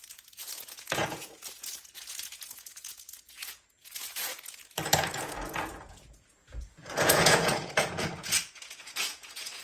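Clear plastic packaging crinkling and rustling in irregular bursts as makeup brushes are handled and unwrapped, with a few light knocks as brushes are set down on the desk; the longest, loudest rustle comes about six and a half seconds in.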